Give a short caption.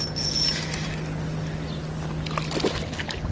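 A spinning reel clicking and rattling as a small perch is hooked and reeled in to the bank.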